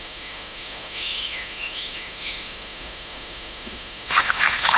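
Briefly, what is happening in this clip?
Steady, high-pitched insect chorus.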